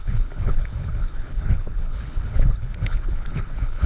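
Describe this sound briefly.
Water splashing and sloshing around a person's legs as they wade through a shallow river, surging with each step, with irregular sharp knocks throughout.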